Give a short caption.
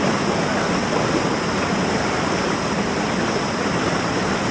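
Shallow stream water flowing over rocks and boulders close by, a steady, unbroken wash of water noise.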